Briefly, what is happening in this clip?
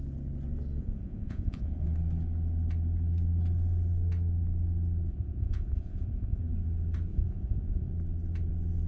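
Motorhome engine and road rumble while driving.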